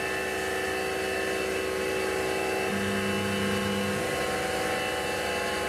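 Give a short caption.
Grizzly G8689Z CNC mini mill's spindle running while a pointed cutter machines an aluminium plate: a steady whine with many fixed tones, joined by a lower hum that comes and goes several times as the axes move.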